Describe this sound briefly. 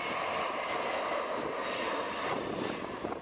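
Boeing 747-400 freighter's four jet engines at takeoff thrust as it lifts off and climbs: a loud, steady jet roar.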